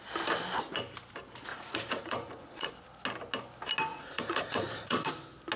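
Wrench work on steel hydraulic hose fittings: irregular sharp metallic clicks and clinks, a few every second, some ringing briefly.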